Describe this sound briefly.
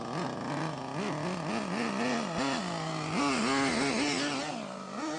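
Small glow-fuel two-stroke engine of an XTM nitro RC buggy, revving up and down over and over as the car is driven around, its pitch rising and falling with each throttle blip. The owner has struggled to tune this engine and is unsure whether it runs too lean or too rich.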